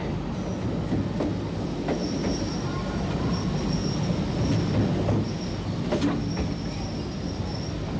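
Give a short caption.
Train arriving at a station platform: a steady rumble of wheels on the rails.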